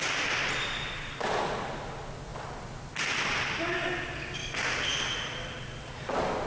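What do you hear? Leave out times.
Jai alai ball (pelota) striking the walls and floor of the fronton during a rally.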